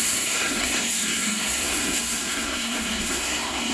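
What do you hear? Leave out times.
Cordless drill spinning a sanding drum against a fiberglass model-glider fuselage, sanding the paint back around the break to prepare it for a fiberglass patch. The sanding runs steadily in two long stretches.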